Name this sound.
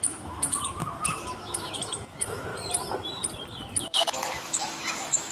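peacock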